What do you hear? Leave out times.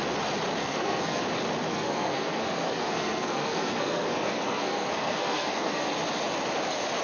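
Freight train of double-deck car-carrier wagons rolling past on the near track with a steady clatter and rumble of wheels on rail.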